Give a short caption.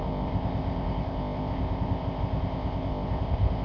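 Cessna 172N Skyhawk's four-cylinder Lycoming engine and propeller droning steadily in flight on approach.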